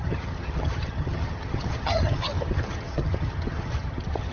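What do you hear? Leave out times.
Busy shopping-centre concourse ambience: many footsteps knocking on a hard floor and a murmur of voices over a steady low rumble.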